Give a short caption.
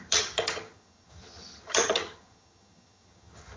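Sharp, irregular clicks and taps of plastic and chrome as fingers handle the push-and-turn control knobs of a Grohe Euphoria SmartControl shower system, prying off and snapping in the knobs' marking caps.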